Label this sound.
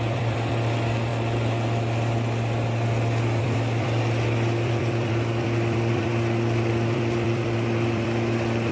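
motor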